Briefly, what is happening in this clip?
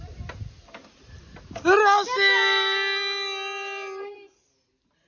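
Excited greeting voices.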